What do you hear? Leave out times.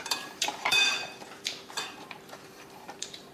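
Utensils clinking and knocking against ceramic bowls and plates during a meal: irregular sharp clinks.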